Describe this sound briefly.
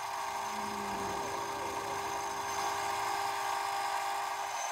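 Metal lathe running while a boring bar takes a cut inside the bore of an ER32 collet chuck body. It gives a steady hum.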